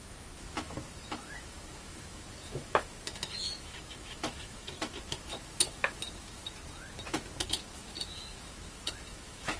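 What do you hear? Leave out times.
Scattered light clicks and taps at irregular intervals as the rotary compressor's pump housing is handled and fitted over the motor shaft.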